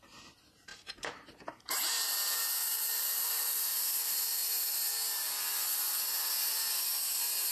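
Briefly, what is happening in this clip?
Cordless circular saw ripping along a straight edge through wooden boards, trimming a board edge to match its neighbour for a tight joint.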